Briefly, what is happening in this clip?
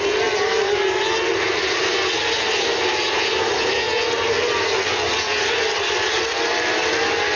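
A pack of Grand Prix road-racing motorcycles passing at race speed: many engines at once, their notes overlapping and rising and falling as the riders shift gears and work the throttle.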